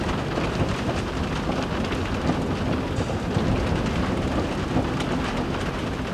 Digulleville, France - Semaphore
Wind and rain inside the semaphore (windows closed), Zoom H6
12 January 2017